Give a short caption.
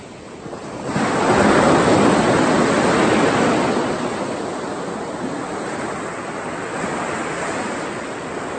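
Surf breaking on a sandy beach, swelling and fading in three surges.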